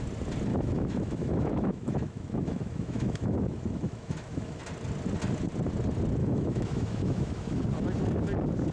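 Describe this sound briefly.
Gusty wind buffeting the microphone, a loud, rumbling rush that surges and dips unevenly.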